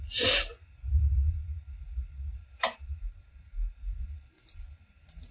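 Computer mouse clicking: a single sharp click about two and a half seconds in, then two quick double-clicks near the end. A brief soft rush of noise comes just under half a second in, and a faint low rumble runs underneath.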